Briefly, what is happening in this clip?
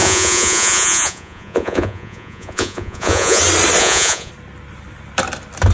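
Electric screwdriver with a Torx 20 bit running in about ten short bursts, each whirr backing a screw out of the vacuum cleaner's plastic housing, with small clicks and knocks of parts being handled between the bursts.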